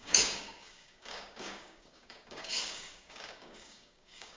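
1965 Harley-Davidson pan/shovel V-twin being kicked over by its kickstarter, about three kicks, each a short whooshing stroke. The loudest comes just after the start. The engine turns over without firing.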